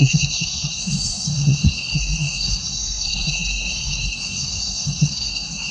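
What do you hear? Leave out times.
Rainforest insect chorus in the dark before dawn.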